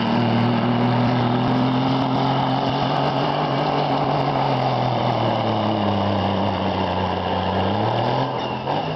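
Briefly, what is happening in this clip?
Cabover International semi's diesel engine running flat out while pulling a weight-transfer sled. Its pitch sinks slowly as the truck works against the sled.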